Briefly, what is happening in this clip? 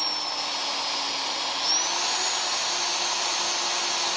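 Electric hand drill boring bolt holes in a fiberglass fender.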